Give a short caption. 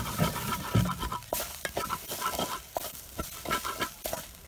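A wooden spatula stirs and scrapes fried onions and spice powder around a stainless steel pan, with quick scrapes and taps against the metal over a low sizzle.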